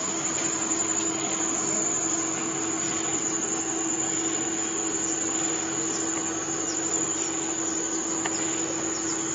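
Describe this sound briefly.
Steady high-pitched chorus of rainforest insects.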